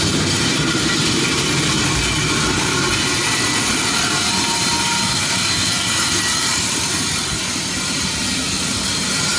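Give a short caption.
Steady, loud low rumble of workshop machinery.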